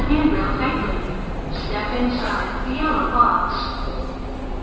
Kaohsiung International Airport Station, Taiwan - In the underpass
Walking in the station underpass